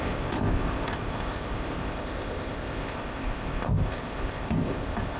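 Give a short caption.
Metal chassis of a vintage Heathkit IG-42 signal generator being handled and slid out of its cabinet. A few scattered clicks and knocks.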